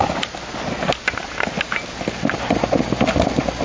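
Running footsteps on a grass football pitch: a quick, uneven series of light thuds and clicks.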